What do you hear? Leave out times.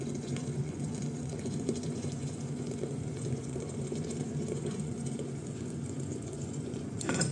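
Steaming water poured in a steady stream from an aluminium kettle into a large aluminium pot.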